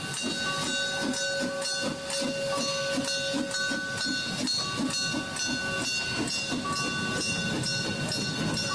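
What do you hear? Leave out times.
Class 99.32 narrow-gauge steam tank locomotive 99 2321 pulling away, its exhaust chuffs coming faster and faster, over a warning tone that beeps on and off.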